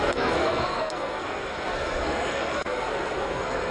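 A pitched baseball popping into the catcher's mitt once, sharply, about a third of a second in, over a steady ballpark crowd murmur.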